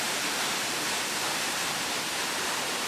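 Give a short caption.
Tall, narrow waterfall pouring down a rock face onto rocks: a steady, even rushing of falling water.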